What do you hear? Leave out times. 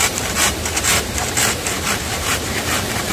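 Handsaw sawing through green bamboo.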